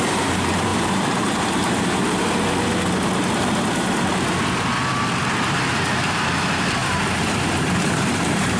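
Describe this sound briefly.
Kubota DC-70 rice combine harvester working under load as it cuts and threshes ripe rice: its diesel engine hums steadily beneath the noise of the cutting and threshing machinery.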